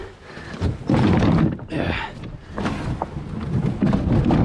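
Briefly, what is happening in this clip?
Plastic sit-on-top kayak being dragged over beach rocks, its hull scraping and thunking on the stones in irregular pulls.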